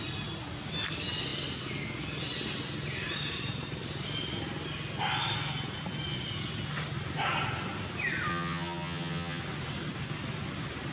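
Forest ambience: a steady high insect drone, with about five short animal calls that each fall in pitch.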